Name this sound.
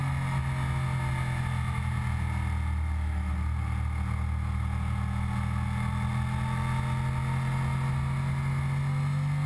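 motorcycle engine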